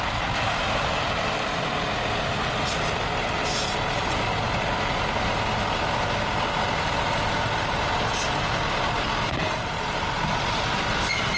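John Deere 6155R tractor's 6.8-litre six-cylinder diesel engine running steadily with a low rumble. A single sharp click comes about nine and a half seconds in, and a faint high-pitched tone comes and goes near the end.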